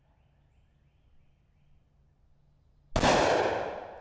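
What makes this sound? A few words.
revolver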